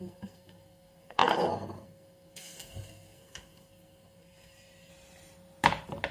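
Cooked chickpeas dropped from a skimmer through a canning funnel into a glass jar: a short clatter about one and a half seconds in, a sharp tap near the end, then another clatter starting just before the end.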